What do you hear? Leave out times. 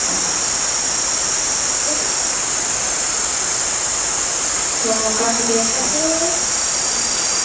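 Insects singing outdoors in a steady, high-pitched drone.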